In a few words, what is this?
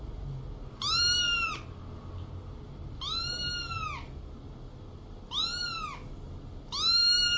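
kitten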